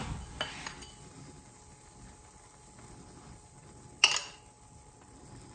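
A metal spoon clinking against a small ceramic bowl of powdered sugar: a few soft knocks in the first second, then one sharp clink about four seconds in.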